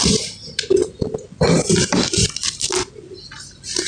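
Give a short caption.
A hand crushing and crumbling chunks of charcoal mixed with sand.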